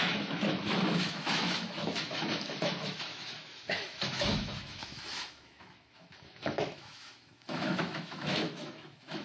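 Empty plastic bottles crinkling and clattering in a plastic kiddie pool as puppies clamber over and nose through them. The sound comes in irregular bursts, with a louder knock about four seconds in.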